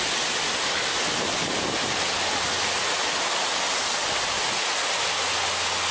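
Waves washing up on a sandy beach, a steady rushing noise. A low steady hum joins about five seconds in.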